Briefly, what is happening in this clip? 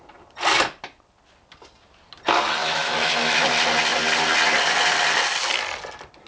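Cordless power driver spinning out the two T50 Torx bolts at the bottom of a BMW E46 front bumper.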